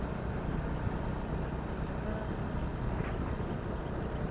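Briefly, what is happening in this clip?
Steady riding noise from a moving motorcycle.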